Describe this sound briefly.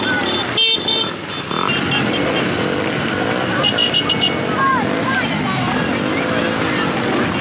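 A procession of motorcycles passing at low speed, their engines running and rising and falling in pitch as riders throttle. Short horn toots sound several times through the procession.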